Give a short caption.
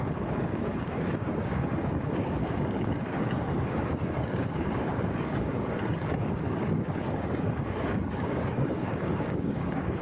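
Steady, loud wind noise on the microphone of a moving motorcycle, with road and engine noise beneath it.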